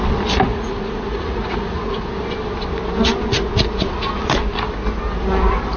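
Honey bees buzzing steadily around an open wooden hive, with a few sharp wooden knocks as honeycomb frames are lifted out and handled. The loudest knock comes about half a second in, and a cluster of them comes around three and a half seconds in.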